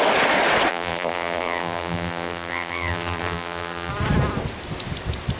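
The echo of an AR-15 rifle shot rolling away and fading over the first two seconds. Then faint chirps and a short wavering call, a soft thump, and a few light clicks near the end.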